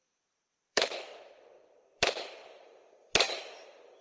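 A shot timer's short start beep, then four revolver shots about a second apart. Each shot is followed by an echo that dies away over about a second.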